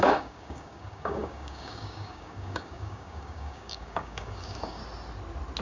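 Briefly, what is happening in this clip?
Metal spoon scraping and knocking against a pan and a plastic bowl as thick polenta is spooned out, in scattered short strokes.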